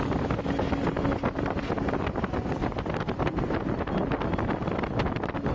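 Loud wind buffeting the microphone, a rough steady rumble with many small crackles, starting abruptly.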